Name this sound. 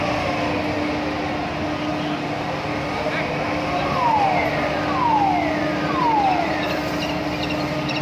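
machinery hum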